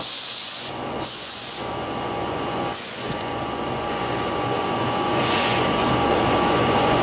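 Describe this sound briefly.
Walk-in cooler condensing unit running after a compressor change and R407F charge.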